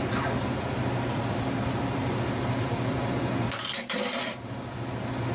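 A metal fork clinking and scraping against a plate several times in quick succession, about four seconds in, over a steady background hum.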